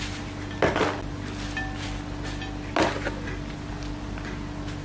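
Hand handling fresh arugula leaves on a ceramic plate, with faint leafy rustling, two sharp knocks about a second in and about three seconds in, and a steady hum underneath.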